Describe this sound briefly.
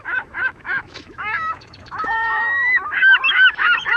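Many waterbirds in a nesting colony calling at once in a dense, overlapping clamour.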